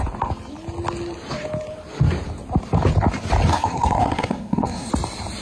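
Irregular knocks and thuds from a phone being handled and lowered, with two short squeaks, the first about half a second in and the second, higher, about one and a half seconds in.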